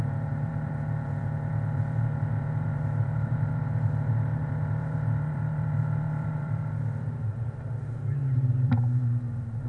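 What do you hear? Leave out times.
Air-cooled four-cylinder engine of an NSU Thurner RS sports car pulling uphill at steady revs, heard from inside the cockpit.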